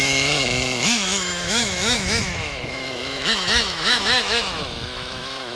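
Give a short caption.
Traxxas Jato 3.3's small nitro engine idles steadily.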